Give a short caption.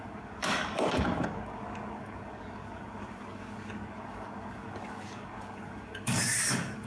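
Esab MIG welder laying short plug welds on a car's steel quarter panel.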